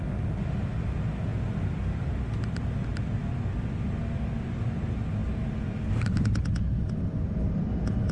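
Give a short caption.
Cabin noise of an Embraer E190 jet with General Electric CF34 engines on landing: a steady rumble of the engines and airflow with a thin engine whine.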